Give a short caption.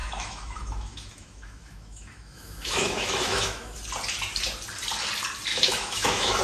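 Tap water running into a bathtub and splashing over a cat being rinsed.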